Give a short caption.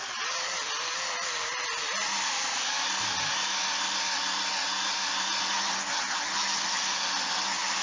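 12-volt handheld polisher spinning a buffing pad over painted motorcycle bodywork, cutting out scratches in the clear coat.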